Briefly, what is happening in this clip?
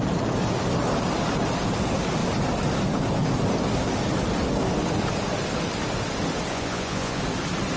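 Heavy rain pouring down onto floodwater.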